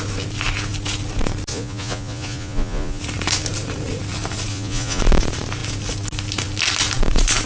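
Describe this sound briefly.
Hands crushing and crumbling blocks of dyed gym chalk: a continuous run of dry crackling crunches, with a few louder crunches as chunks break, over a faint steady low hum.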